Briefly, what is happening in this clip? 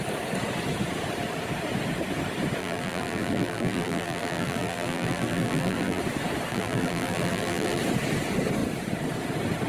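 Small ocean waves breaking and washing up over a flat sandy beach: a steady rush of surf that swells and ebbs.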